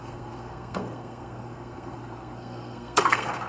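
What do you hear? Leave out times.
Water balloons in a metal bowl jostled by a cat's paw: a small click.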